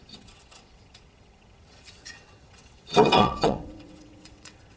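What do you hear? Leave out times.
New Brembo brake disc being fitted by hand onto an Opel Corsa D's front wheel hub: scattered metal clinks and knocks, a few of them ringing briefly.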